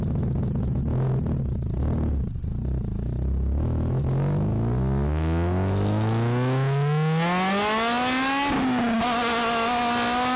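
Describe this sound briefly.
Honda K20 inline-four engine heard at the tailpipe through a 70 mm Skunk2 Mega Power R exhaust and PLM header. It first runs at a steady low drone at low revs while the car rolls.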